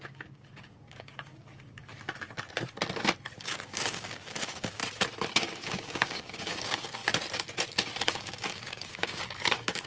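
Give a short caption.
School-supply packaging crinkling and rustling under hands, with many small clicks and knocks as items are handled and set down.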